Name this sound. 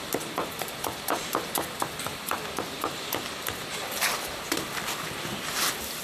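wooden stick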